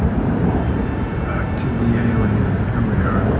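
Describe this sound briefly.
City street ambience at night: a steady low rumble of traffic.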